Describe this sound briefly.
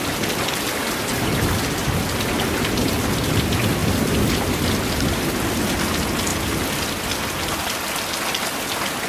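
Heavy rain falling steadily.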